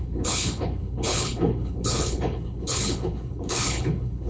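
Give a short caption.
Hand ratchet wrench backing out bolts on a Jeep Wrangler's windshield pillar.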